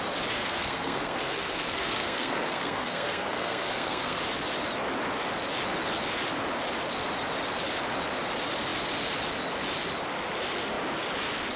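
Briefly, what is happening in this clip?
Loud, steady rush of airflow over the microphone of a camera riding in an unpowered 1/6-scale BAC IV model glider in flight, with a faint high whistle that wavers in and out.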